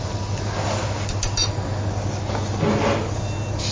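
A few light clinks of metal pans and utensils on a cooktop, about one and a half seconds in, over a steady low hum.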